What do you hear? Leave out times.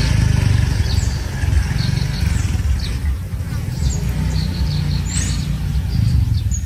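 Roosters crowing now and then, with small birds chirping, over a low steady rumble.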